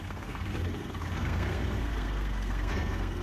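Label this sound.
truck engine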